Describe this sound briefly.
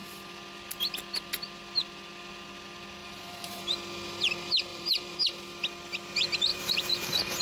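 Newly hatched Ayam Cemani chicks peeping in an incubator.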